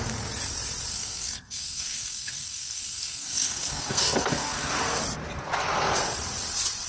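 WD-40 aerosol can spraying a steady hiss of lubricant onto a spare-tire hoist cable and the underbody, with a brief break just under one and a half seconds in.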